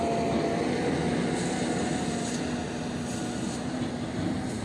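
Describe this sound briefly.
Steady drone of a heavy diesel engine, a low hum with a higher tone that wavers slightly, growing gradually fainter.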